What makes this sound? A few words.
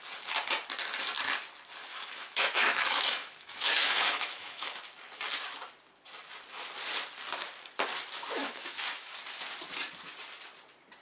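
plastic bag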